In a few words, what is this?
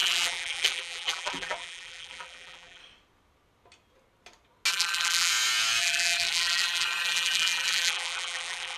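angle grinder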